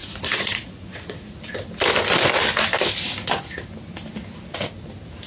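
Paper potato bag crinkling and rustling as its folded top is handled and opened, in short bursts, the longest about one and a half seconds in, then quiet for the last two seconds.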